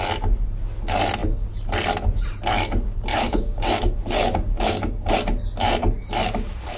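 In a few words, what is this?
ratchet wrench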